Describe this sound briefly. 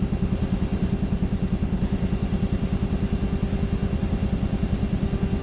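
Film projector running: a steady mechanical whir with a fast, even flutter and a constant hum.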